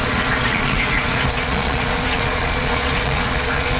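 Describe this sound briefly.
Restaurant kitchen work: dishes and utensils clatter in quick runs of clicks and knocks over a steady ventilation hum.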